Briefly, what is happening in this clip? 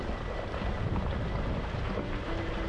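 Wind rumbling on the microphone of a camera mounted outside a 2020 Toyota Land Cruiser 76 as it drives a dirt track, with the vehicle's running noise underneath.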